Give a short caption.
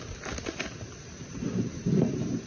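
Paper wrapping rustling and crinkling as a ceramic bowl is unwrapped and lifted out of a cardboard box.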